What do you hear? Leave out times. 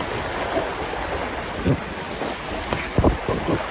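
Wind buffeting the microphone over the wash of sea waves.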